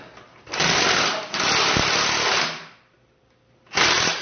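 Cordless impact driver hammering on a bolt at the radiator's bracket in two bursts: a long one of about two seconds with a brief break, then a short one near the end.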